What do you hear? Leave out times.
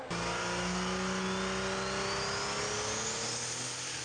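Cummins diesel of about 3,000 hp running at full power on a chassis dyno, a steady engine note with a whine climbing in pitch as it pulls.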